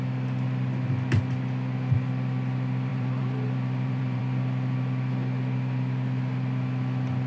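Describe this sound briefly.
Steady electrical hum with a faint fan hiss from the computer, a noise the owner apologises for as annoying.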